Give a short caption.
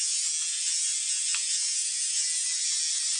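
Electric horse clippers running steadily as they cut through a horse's coat, an even mechanical buzz.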